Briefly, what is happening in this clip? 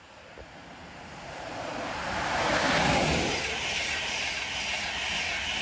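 LNER Class 91 electric locomotive 91105 and its Mk4 coaches running through the station at speed.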